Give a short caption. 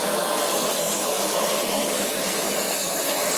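Truck-mounted borewell drilling rig at work: its engine and air compressor running while compressed air drives water and slurry up out of the borehole, a steady, loud rushing noise.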